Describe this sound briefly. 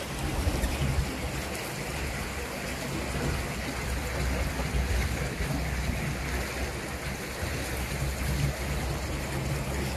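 Steady outdoor rushing noise with a low, fluttering rumble underneath, with no distinct calls or knocks standing out.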